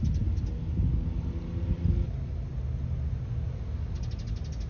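Low outdoor rumble, uneven in level, with two short runs of quick high chirping near the start and near the end.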